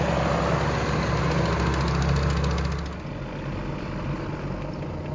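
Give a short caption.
John Deere 6930 tractor's six-cylinder diesel engine running under way in the field, its pitch shifting several times.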